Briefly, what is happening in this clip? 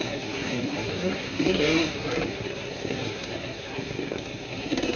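Off-road motorcycle engine being ridden over rough trail, its revs rising and falling, with occasional knocks and clatter.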